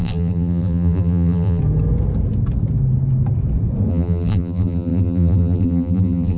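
Dodge Charger SRT's HEMI V8 running while the car drives at city speed, heard from inside the cabin: a steady low engine drone with road noise, its pitch shifting about halfway through. A few faint clicks sound over it.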